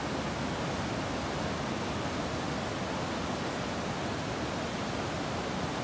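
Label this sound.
river rapids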